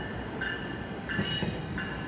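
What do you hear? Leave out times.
GO Transit bilevel commuter train passing at speed: a steady rumble of steel wheels with rapid clickety-clack over the rail joints.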